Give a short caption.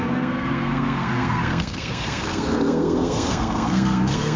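Drift cars passing close by in turn, their engines revving up and down over screeching tyres.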